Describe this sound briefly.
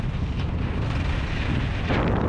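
Wind buffeting the action camera's microphone at skiing speed as a constant low rumble.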